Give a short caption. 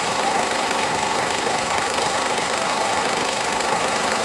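Home-movie film projector running with a steady mechanical whir and clatter.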